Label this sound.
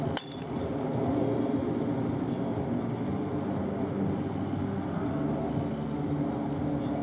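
baseball bat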